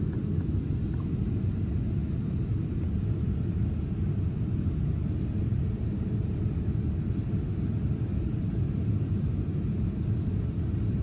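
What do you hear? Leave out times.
Steady low rumble of engines and airflow heard inside the cabin of a Boeing 787-9 airliner in flight.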